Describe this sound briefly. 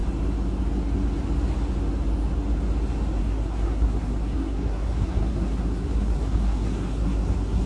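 Steady, loud engine drone from a crew launch boat running at speed alongside a moving ship.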